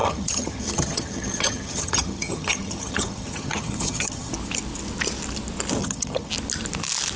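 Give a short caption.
Close-miked chewing of a soft canteen-style pizza bun, with many small wet mouth clicks scattered throughout.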